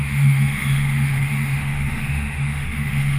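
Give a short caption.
A boat motor running steadily with a low hum and a steady hiss.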